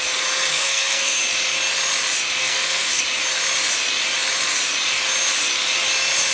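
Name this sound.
angle grinder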